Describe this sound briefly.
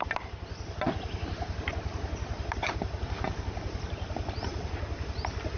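Wooden spoon knocking and scraping against a clay mortar as papaya salad is scooped out into a clay bowl: a run of irregular sharp knocks and clicks.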